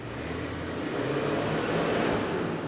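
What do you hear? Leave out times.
Third-generation Toyota Tundra's twin-turbo V6 running at low speed as the truck crawls over rock and sand, the engine note swelling a couple of times, with tyre and trail noise underneath.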